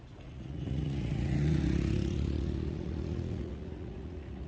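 A motor vehicle's engine and tyre noise swelling to a peak about two seconds in, then fading away.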